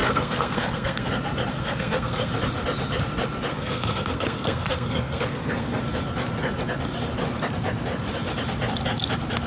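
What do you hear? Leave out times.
An American pit bull terrier and a Belgian Malinois mix panting as they tug on a braided rope toy.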